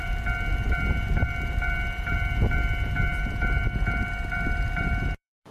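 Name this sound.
crossing bell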